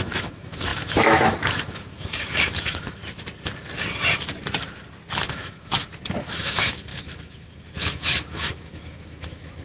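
Spinning reel's drag giving line in short bursts at irregular intervals as a hooked arapaima pulls against the bent rod, the longest burst about a second in.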